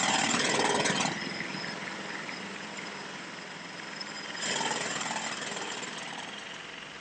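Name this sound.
jackhammer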